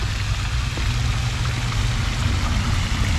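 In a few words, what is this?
fountain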